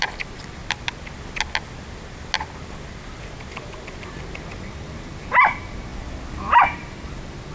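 A dog barking twice, about a second apart, at a Muscovy duck. Before that there are scattered short sharp clicks and taps.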